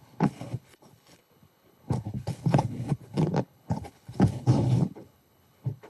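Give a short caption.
Hand embroidery in chain stitch heard close up.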